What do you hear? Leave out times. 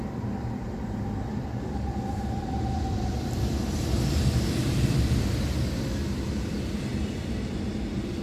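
Running noise heard inside a moving electric train: a steady rumble of wheels on rail, with a faint motor whine that shifts in pitch.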